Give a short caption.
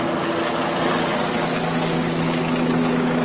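Light helicopter with a two-blade main rotor flying low overhead.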